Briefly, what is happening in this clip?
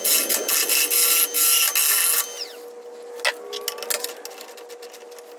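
Wood lathe turning a maple blank: a carbide turning tool scrapes and hisses as it peels shavings off the spinning wood in three spells of cutting with short breaks between, over the lathe motor's steady hum.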